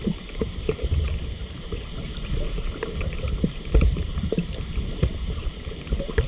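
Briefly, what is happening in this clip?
Muffled underwater sound of shallow moving water: irregular low thumps and gurgles of water against the submerged camera.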